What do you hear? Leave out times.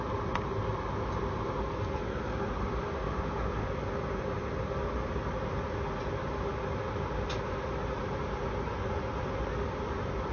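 Boeing 757-200 jet engines running at idle, heard from inside the cabin over the wing as the airliner taxis slowly: a steady noise with a low, even hum and a few faint ticks.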